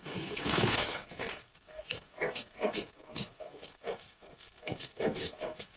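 A 1 lb propane cylinder being twisted by hand onto a camp stove's brass regulator fitting. There is a brief rush of noise about half a second in, then a run of short squeaks and creaks from the threads and seal, about three a second.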